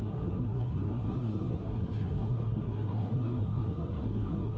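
Steady cabin drone of an ATR 72-600's twin turboprop engines and propellers in flight, heard from inside the passenger cabin. It is a heavy low rumble with a thin, steady whine above it.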